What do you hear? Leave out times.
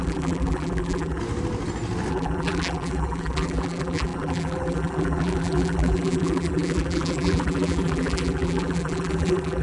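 A 1953 John Deere 40 tractor's two-cylinder engine running steadily under load while it drives a rotary cutter (bush hog) through tall grass, the cutter's blades turning and chopping the grass, with a few sharp ticks along the way.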